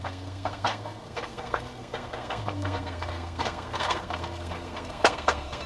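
Ground turkey and chopped sweet potato sizzling and simmering in stock in a non-stick frying pan, with a wooden spoon stirring and scraping through it in irregular light clicks and knocks.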